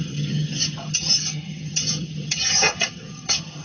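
Flat metal spatula scraping and clinking against a metal kadai in irregular strokes while ground spices are stirred into hot oil and ghee, with a light sizzle underneath.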